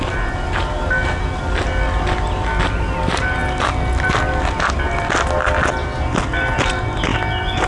Maribor, Piramida - pentecoste sunday soundscape
below Piramida, a little chapel on the vineyard hills above Maribor, a really bad band is playing in the distant center of town, various churchbells come in, bikers and pedestrians climbing up the hill, wind.
(SD702, AT BP4025)
Maribor, Slovenia, 27 May, 12:00